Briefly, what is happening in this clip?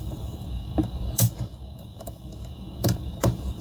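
Small sharp clicks and taps of wire ends and connectors being handled and fitted into the terminal strips of a boat's electrical panel. There are about five clicks.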